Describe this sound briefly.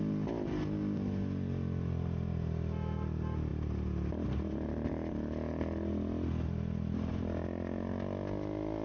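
KTM RC200's single-cylinder engine through an aftermarket SC-Project exhaust, revving up and dropping off over and over as the bike accelerates and shifts through the gears.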